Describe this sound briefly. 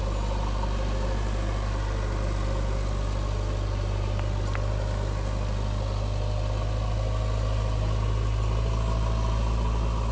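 JCB 3DX backhoe loader's diesel engine running steadily with a loud low hum.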